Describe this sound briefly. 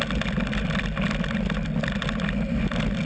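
Mountain bike riding noise picked up by a bike-mounted GoPro Hero2: a loud, steady low rumble with constant fast rattling as the tyres roll over a rocky gravel track.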